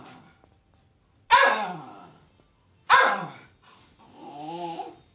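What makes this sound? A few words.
dog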